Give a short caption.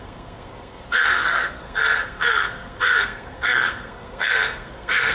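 American crows cawing in repeated runs of harsh, evenly spaced caws.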